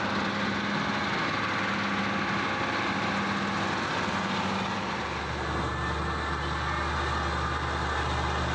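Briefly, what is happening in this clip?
New Holland combine harvester running under load: the diesel engine and the threshing machinery make a loud, steady machine noise with a faint regular pulse.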